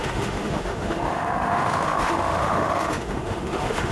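A Steller sea lion roaring: one drawn-out call about two seconds long, beginning about a second in.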